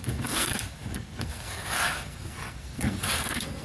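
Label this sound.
ratchet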